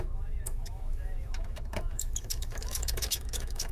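Irregular small clicks and taps of a screwdriver backing screws out of a laptop's metal bottom cover, with light knocks as the hands handle the case.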